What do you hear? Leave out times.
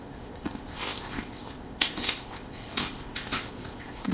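Paper wrapping being torn and peeled off a plastic toy ball by hand, with irregular crinkling, tearing and sharp plastic clicks and knocks.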